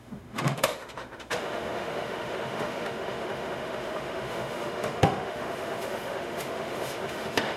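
HP OfficeJet Pro 9125e inkjet printer running its internal mechanism as it prepares its newly installed ink cartridges: a steady whir that starts about one and a half seconds in after a couple of clicks, with a single sharp click about halfway through.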